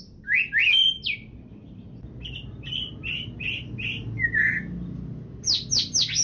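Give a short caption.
White-rumped shama (murai batu) singing in short, varied phrases.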